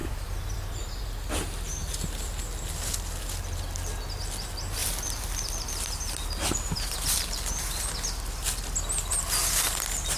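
Czechoslovakian wolfdog digging with its nose and paws in loose soil and dry leaves: scattered scratches, rustles and small crunches, a few sharper ones near the end.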